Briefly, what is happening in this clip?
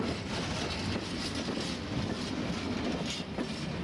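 Freight wagons rolling past at close range: steel wheels rumbling along the rail, with a steady scatter of clicks and knocks from the wheels and running gear.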